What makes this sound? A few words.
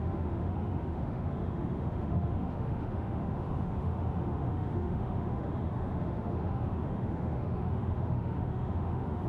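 car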